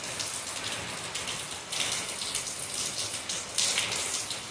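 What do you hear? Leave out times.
Rain falling steadily on palm fronds and paving, with many separate drop hits.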